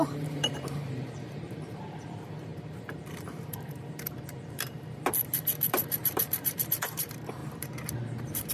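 Metal tools clinking, then a ratchet wrench clicking rapidly, about six clicks a second for some two seconds, as a bolt on the brake caliper is turned, with a few more clicks near the end.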